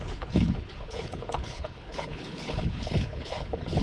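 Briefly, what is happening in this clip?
Irregular metallic clicks and knocks of hand tools working on a Mitsubishi 4G93 MIVEC engine, with a few heavier thumps.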